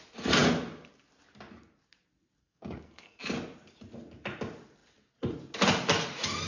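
Cordless drill-driver working screws out of the wooden boarding that boxes in a fireplace, in short spells, with knocks and thuds from the panel.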